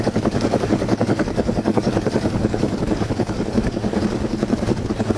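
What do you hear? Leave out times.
Sheriff's search-and-rescue helicopter hovering low overhead: a steady, rapid beat of the rotor blades over a constant engine drone.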